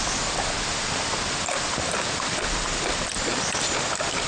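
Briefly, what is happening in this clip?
Close eating sounds: chewing, lip smacks and small clicks as two people pick rice and chicken off a banana leaf with their fingers and suck the bones, over a steady hiss.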